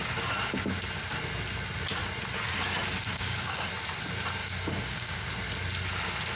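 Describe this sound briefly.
Battered carrot slices frying in a wok of hot oil, a steady sizzle with many small crackling pops.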